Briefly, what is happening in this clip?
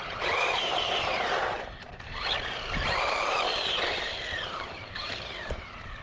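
A FUUY Sweep Pro 1/16-scale brushless RC truck is driven in four throttle bursts on asphalt. In each burst the motor's whine sweeps up and down over the tyre noise.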